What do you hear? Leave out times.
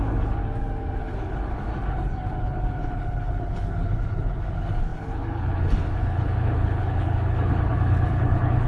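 Mercedes-Benz Citaro city bus diesel engine running under way, its note rising and falling with acceleration and gear changes.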